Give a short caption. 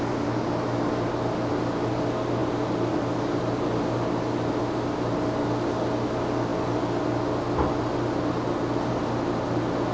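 Steady mechanical hum with a hiss over it.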